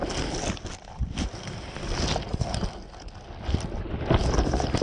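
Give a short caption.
Loud, irregular rumbling and rustling on the GoPro Fusion 360 camera's microphones, coming in gusts with brief lulls, from wind or jostling of the landed balloon payload.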